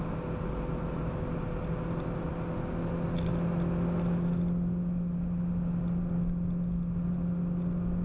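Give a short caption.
Citroën DS3's 1.6-litre four-cylinder petrol engine pulling steadily at track speed, heard from inside the cabin over road and wind noise.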